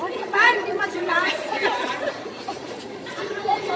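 Several women's voices chattering and calling out over one another, with a few high, rising exclamations in the first two seconds.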